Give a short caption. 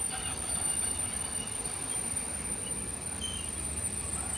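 Freight train of tank wagons rolling steadily past on the rails, with a continuous wheel-and-rail rumble.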